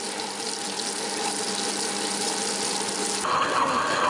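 Tabletop wet grinder running, its stone rollers churning soaked urad dal into batter: a steady motor hum under a wet swishing, sloshing noise. About three and a half seconds in the sound changes abruptly to a louder churning as the batter turns smooth.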